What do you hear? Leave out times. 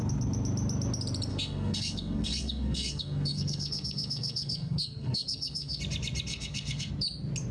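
Caged long-tailed shrike (cendet) singing without letup in long runs of rapid, high chattering notes broken by brief pauses, mimicking the quarrelling calls of Eurasian tree sparrows.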